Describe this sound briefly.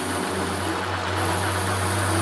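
Metal lathe running while its cutting tool turns down a metal shaft: a steady machine drone with a high cutting hiss that comes and goes.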